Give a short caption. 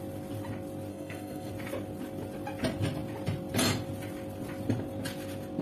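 Light clatter of cleaning a stainless steel gas stove top by hand with a cloth and spray cleaner.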